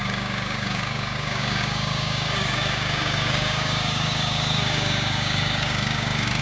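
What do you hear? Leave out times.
Husqvarna CTH 170 garden tractor's engine running steadily as the tractor drives through snow.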